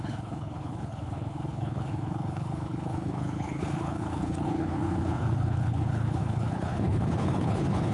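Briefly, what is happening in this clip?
Royal Enfield Himalayan's single-cylinder engine running at a steady road speed.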